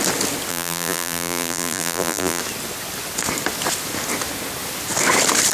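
Scattered snaps and crackles of dry grass and brush underfoot, sparse at first and turning into denser, louder crunching footsteps about five seconds in.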